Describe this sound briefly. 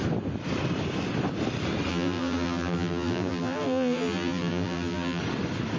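Loud, steady rumbling noise on the microphone while walking outdoors.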